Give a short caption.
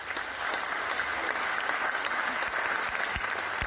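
Audience applauding in a large concert hall.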